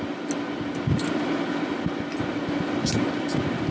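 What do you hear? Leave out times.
Light clicks and taps of plastic calculator parts being pressed and handled by fingers, scattered irregularly, a few sharper ones among them, over a steady low hum.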